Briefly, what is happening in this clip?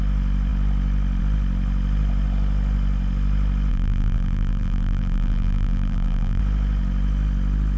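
BMW S1000RR's inline-four engine running at a steady cruise.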